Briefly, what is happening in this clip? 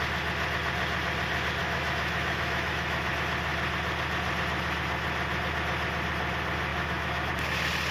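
Passenger river-taxi boat's inboard engine running steadily under way, a loud, even low drone.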